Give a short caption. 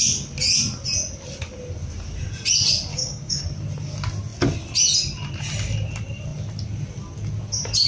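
Young kittens mewing.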